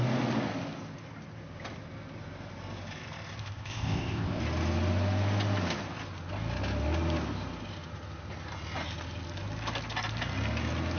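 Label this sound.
jeep engine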